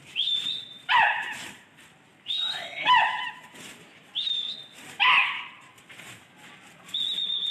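Several sharp, high whistles, each rising quickly and then held, alternating with short cries that fall in pitch: a pigeon flyer whistling and calling to his flock circling overhead.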